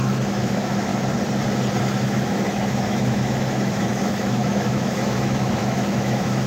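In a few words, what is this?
kitchen appliance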